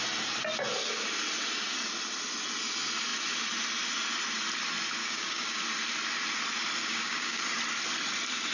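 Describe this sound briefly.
Bathroom-sink faucet running at full flow, a steady hiss of water pouring into the basin and splashing into a small metal cup under the spout.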